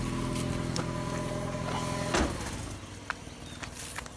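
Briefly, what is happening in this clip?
Car engine running, heard from inside the cabin as a steady low hum.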